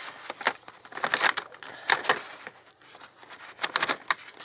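Plastic dial on a Capsule Chix toy box being pressed and turned by hand, giving irregular clicks and crinkling from the cardboard-and-plastic packaging as it is worked to release a capsule.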